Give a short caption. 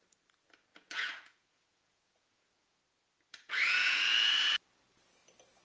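Plastic clicks and knocks from a small food processor being handled.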